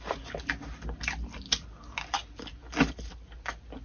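A person chewing food, with faint, irregular clicks and crunches. The loudest comes about three seconds in.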